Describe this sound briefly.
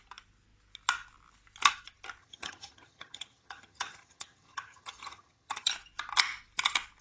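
Plastic Lego Duplo bricks and truck parts handled and pressed together: irregular clicks and clatters of hard plastic.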